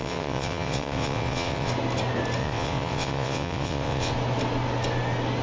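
Light, irregular clicks and ticks of small metal hardware being handled as M4 nuts are fitted onto the screws of the 3D printer's bed plate, over a steady low hum. The clicks come in quick clusters and thin out near the end.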